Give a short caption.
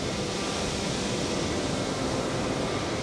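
Ocean surf breaking and washing up a sandy beach, a steady rushing noise.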